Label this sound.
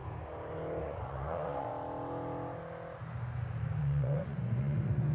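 rally car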